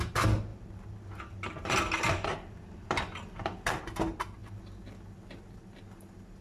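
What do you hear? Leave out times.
Carrot being grated on a stainless-steel box grater.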